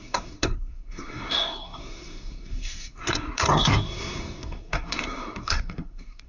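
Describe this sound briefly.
Ratcheting clicks of a torque wrench tightening the cylinder nuts on a motorcycle engine.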